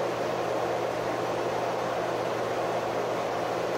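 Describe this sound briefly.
Electric potter's wheel spinning steadily with a low hum, while wet hands work the clay wall of the pot, giving a soft, wet squishing.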